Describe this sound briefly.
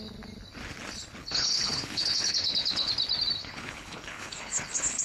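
Small songbirds calling, with short high chirps and quick trills repeated throughout.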